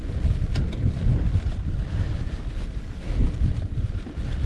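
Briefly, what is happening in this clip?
Wind from riding speed buffeting a GoPro Hero 11's microphone on a moving bicycle: a low rumble that swells and fades in gusts.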